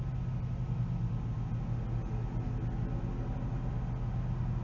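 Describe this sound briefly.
Steady low hum and rumble, even throughout, with faint steady tones above it.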